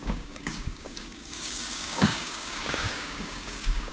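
Ground-beef picadillo sizzling in a hot pan as a splash of red wine goes in to deglaze it; the sizzle swells about one and a half seconds in and dies down, with a few sharp knocks of handling, the loudest near the end.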